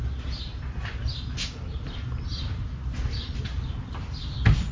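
A bird chirping, a short high note repeated about once a second, over a steady low rumble. A sharp thump near the end.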